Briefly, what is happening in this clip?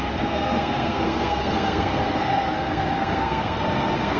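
Berlin S-Bahn class 481 electric train pulling into a station: the drive gives a steady whine over the rumble of wheels on rails.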